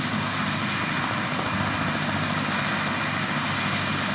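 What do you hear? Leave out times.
Helicopter running on the ground after landing: a steady high whine over a low rumble and rush, easing slightly in loudness.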